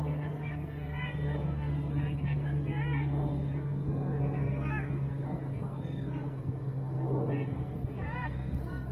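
Scattered distant shouts and calls from players and spectators at an outdoor soccer game, short rising-and-falling cries, over a steady low drone.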